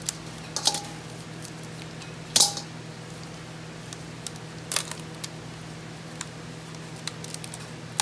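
Cooked lobster shell pieces clicking and tapping, a few sharp clicks spread out with the strongest about two seconds in, as the lobster is sorted into claws and heads, over a steady low hum.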